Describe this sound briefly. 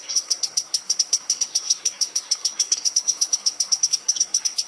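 Sparkling violetear hummingbird singing.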